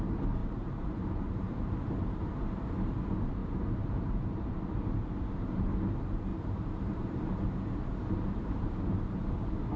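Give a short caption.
Steady low rumble of a car driving at expressway speed: tyre, road and engine noise with a faint hum, holding even throughout.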